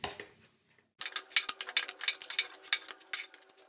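Metal fork clicking and scraping against a cast-iron tawa as fried coconut vadas are lifted off it, in a quick run of sharp clicks for about three seconds starting about a second in.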